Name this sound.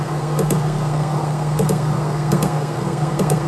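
computer mouse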